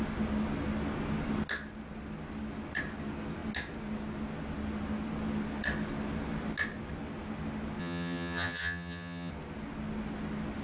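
A hand hole punch snapping shut seven times at uneven intervals, each a sharp click, as it nibbles out a paper intake gasket's port opening to enlarge it to match the engine's intake hole. A steady low hum runs underneath.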